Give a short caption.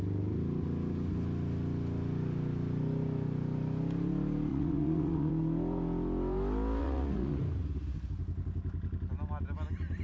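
Side-by-side UTV engine running under way on a dirt trail, heard from the cab.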